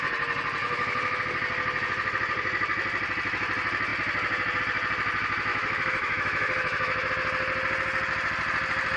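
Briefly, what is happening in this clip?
Motor Sich walk-behind tractor engine running and driving a potato digger's shaking sieve.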